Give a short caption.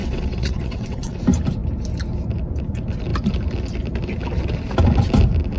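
A man chewing and eating a burger over a steady low hum inside a vehicle cab.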